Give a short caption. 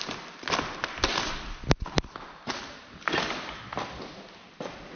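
Footsteps scuffing and knocking across a debris-strewn concrete floor, in an irregular series.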